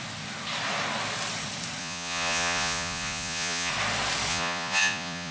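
Egg and cabbage omelette sizzling in a non-stick frying pan while a spatula scoops pieces out, with one sharp knock about four and a half seconds in.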